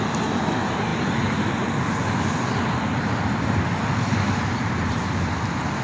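Steady hum of road traffic on a wide city street, a constant wash of tyre and engine noise with no single vehicle standing out.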